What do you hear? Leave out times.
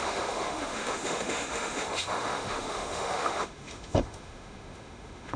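Garden hose with a pistol-grip spray nozzle spraying water onto a cutting board and a plucked chicken carcass.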